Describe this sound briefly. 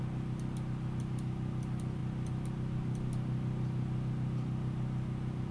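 Steady low electrical hum.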